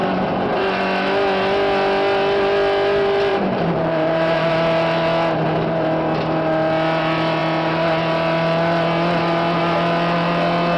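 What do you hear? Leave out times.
Volkswagen Gol rally car's engine heard from inside the cabin, running hard at high revs on a gravel stage. Its pitch steps down and climbs again several times as the driver changes gear.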